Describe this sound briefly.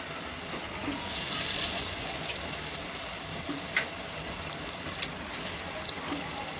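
Battered potato-slice pakoras frying in hot oil.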